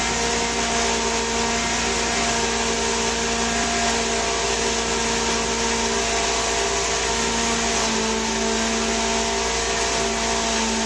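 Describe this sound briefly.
Electric-motor-driven blower-type impact pulverizer (hammer mill) running steadily while grinding spice, a loud whirring hum with several steady tones.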